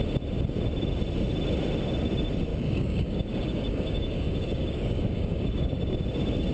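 Wind rushing over the microphone of a camera on a hang glider in flight, a loud, steady, low rush of air.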